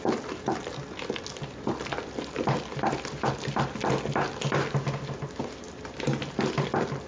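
Wooden spoon stirring thick mashed potato in a stainless steel pot, with irregular knocks and scrapes of the spoon against the pot, a few a second.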